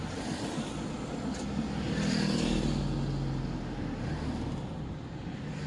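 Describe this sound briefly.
City traffic and road noise heard from a moving car: a steady low rumble of engine and tyres.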